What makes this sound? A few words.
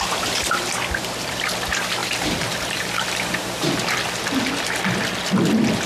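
water rinsing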